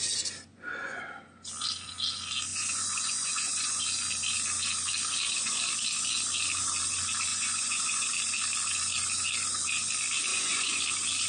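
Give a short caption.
Gravity-feed airbrush spraying paint: a few short bursts of air hiss.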